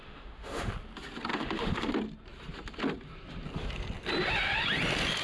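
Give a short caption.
Loose gravel crunching under footsteps and handling.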